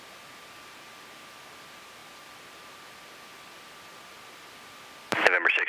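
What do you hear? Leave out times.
Aircraft headset intercom audio: a steady hiss with a faint high whine.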